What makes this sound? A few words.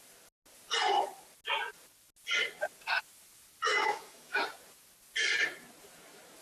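breathing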